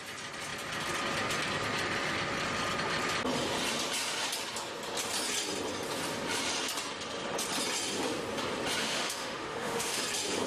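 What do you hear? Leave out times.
Double-hopper welded wire mesh machine running.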